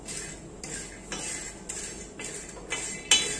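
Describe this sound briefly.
Green cardamom pods being stirred while dry-roasting on a hot griddle (tava).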